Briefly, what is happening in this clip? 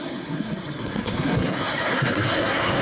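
Motorcycle riding along a road.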